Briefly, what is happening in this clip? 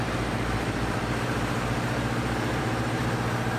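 Diesel engines of Fortschritt ZT tractors clearing snow.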